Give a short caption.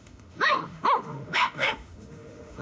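Belgian Malinois puppies yapping and growling while tugging at a rope together.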